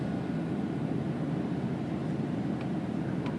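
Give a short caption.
Steady engine and airflow noise heard inside the cabin of a Boeing 737-800 climbing after takeoff, from its CFM56-7B turbofans, with a faint steady hum tone under it.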